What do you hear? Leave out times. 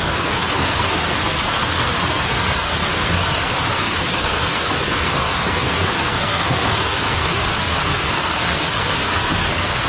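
Many thin streams of water pouring off the top of a stone wall and splashing into a shallow pool, a steady rushing patter.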